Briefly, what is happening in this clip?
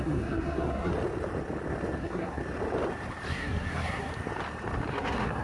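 Wind buffeting the microphone on a moving motorbike, with engine and road noise underneath.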